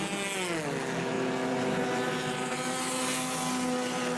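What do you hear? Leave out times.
Several four-cylinder dirt-track race cars' engines running around the oval, overlapping, their pitch rising and falling as they accelerate, lift off and pass.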